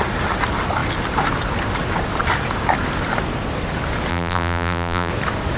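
Chopped chicken frying in a wok over a wood fire, stirred with a wooden spatula: a steady sizzle with scattered light crackles and clicks.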